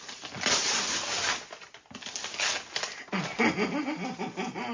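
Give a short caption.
Cardboard gift box and its paper wrapping being pulled and torn open, crackling and rustling.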